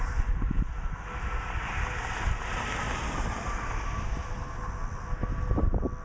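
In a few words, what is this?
wind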